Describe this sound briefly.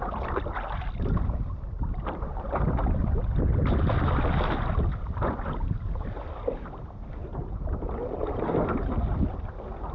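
Wind buffeting the microphone, rising and falling in gusts, over sea water lapping and splashing against the hull of a one-person outrigger canoe drifting on choppy sea.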